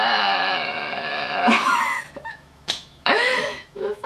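A woman's voice holding one long, wavering non-speech vocal sound for about two seconds and ending in a breathy rush, then a sharp click and a brief second vocal sound near the end.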